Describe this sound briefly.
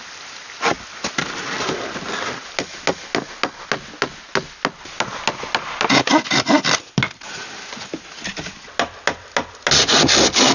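Hand saw cutting through old wooden boards in stretches of quick rasping strokes, with sharp knocks and clatter of wood between them.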